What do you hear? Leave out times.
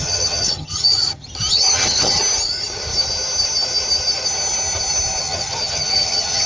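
Electric motors and geared drivetrains of RC rock-crawler trucks whining as they climb over rock.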